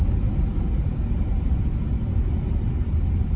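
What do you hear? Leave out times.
Steady low rumble of a taxi driving: engine and road noise heard from inside the cabin.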